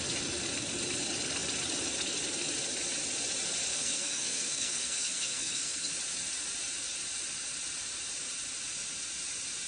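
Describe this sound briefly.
Red-hot iron bar being quenched in a tub of water: a sharp burst of sizzling as it goes in.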